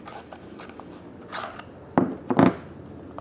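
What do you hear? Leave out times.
Small cardboard box handled and opened by hand: scattered scrapes, taps and rustles of the flaps.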